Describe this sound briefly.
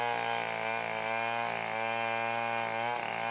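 Two-stroke chainsaw running at high revs under load, ripping lengthwise through a large bayur log.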